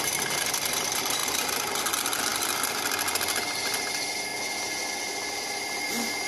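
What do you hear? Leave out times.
Bench drill press running, its bit cutting into a small scrap disc-brake part held in pliers.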